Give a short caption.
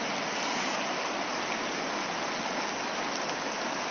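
A small rocky river rushing steadily over riffles and small rapids.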